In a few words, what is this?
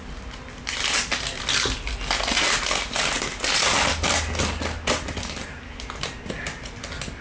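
foil wrapper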